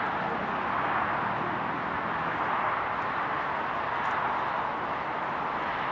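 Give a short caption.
Steady outdoor ambience: an even hiss with faint distant conversation now and then.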